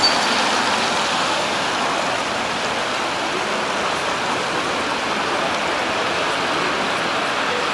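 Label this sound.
fountain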